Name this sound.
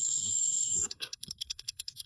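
whistle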